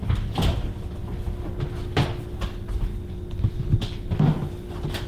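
Refrigerator door opened and containers handled inside it: a few scattered knocks and clunks, the loudest about four seconds in.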